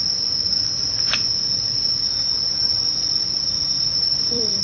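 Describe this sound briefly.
Crickets chirping in one steady high-pitched drone.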